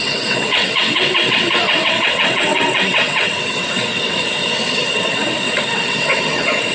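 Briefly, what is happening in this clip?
Recorded call of a Philippine trogon played through an exhibit speaker.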